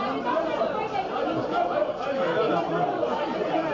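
Crowd chatter: many voices talking over one another at once, none of the words clear, steady and loud throughout.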